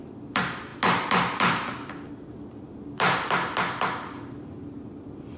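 A handheld plastic strawberry slicer clacking as it is worked. Two quick runs of four sharp clacks, about three a second, the second run starting a second and a half after the first ends.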